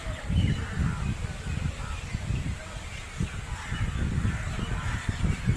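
Birds calling from a roosting tree at dusk: crows cawing among scattered short chirps of smaller birds. Gusts of wind rumble on the microphone in uneven waves.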